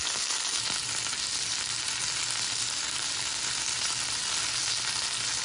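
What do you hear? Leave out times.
Whole fish frying in hot oil in a nonstick pan: a loud, steady sizzle with scattered pops that starts suddenly as the fish goes into the oil.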